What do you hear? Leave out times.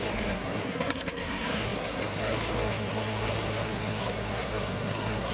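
The Onan Performer 16XSL small gasoline engine on a grain weigh wagon runs steadily.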